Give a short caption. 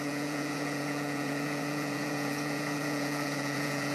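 VW Syncro van's engine crawling over a rutted dirt track.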